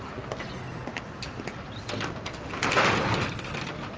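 Outdoor background noise with scattered light clicks, and a louder rushing noise that swells and fades about three seconds in.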